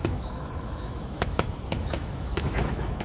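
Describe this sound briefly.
Great spotted woodpecker pecking at a wire-mesh peanut feeder.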